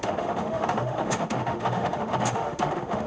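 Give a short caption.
Silhouette Portrait cutting plotter at work, its motors running loudly as it drives the blade carriage and feeds the cutting mat, with sharp clicks coming irregularly through the steady mechanical whir.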